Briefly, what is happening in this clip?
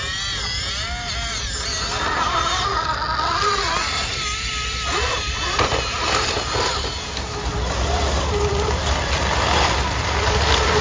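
Electric whine of an Axial SCX10 Pro RC crawler's Fusion Pro 2300kv brushless motor, gliding up and down in pitch as the throttle changes.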